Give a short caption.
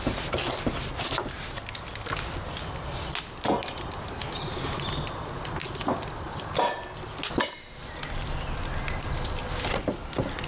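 Knife cutting raw bone-in ribs into pieces on a wooden cutting board: irregular sharp knocks and chops of the blade against the wood, over a low steady rumble.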